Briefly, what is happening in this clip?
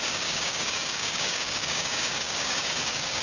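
A 22 m branching waterfall pouring steadily.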